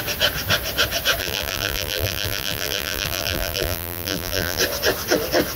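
Saw blade of a Victorinox Swiss Army knife sawing through a green tree branch in quick, even strokes, about four a second, with a brief pause about four seconds in. The blade cuts through easily.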